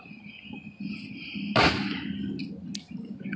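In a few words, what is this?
axe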